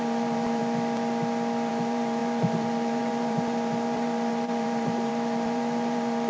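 Low, steady electrical hum made of several fixed tones, with a few faint scattered ticks.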